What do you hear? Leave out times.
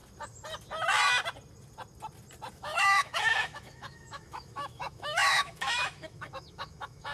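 Hen clucking and squawking.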